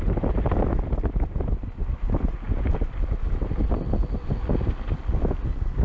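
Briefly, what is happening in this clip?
Wind buffeting the microphone of a bike-mounted camera during a fast mountain-bike descent, with many short knocks and rattles from the bike running over a rocky, sandy trail.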